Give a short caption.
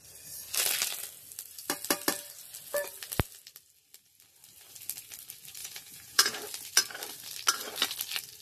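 Tadka (tempering) for kadhi: spices crackling and sizzling in hot oil, with sharp pops and spatters and a few short pauses.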